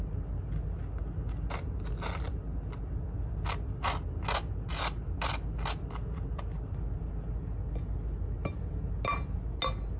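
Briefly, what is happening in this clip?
Table knife spreading strawberry jam on toasted bread, scraping across the toast in a series of short strokes.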